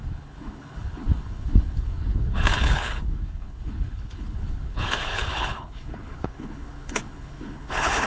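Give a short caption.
Arc welder laying short tack welds on the sheet-metal bed of a pickup truck.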